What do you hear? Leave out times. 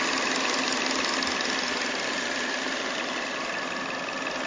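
2022 Hyundai Elantra's four-cylinder engine idling, heard up close, a steady hum with a fast, even light ticking on top.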